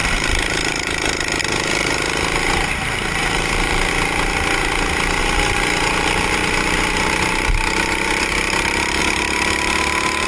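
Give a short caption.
Racing kart engine heard onboard, revving up as the kart accelerates and dropping back as the driver lifts for corners, several times over.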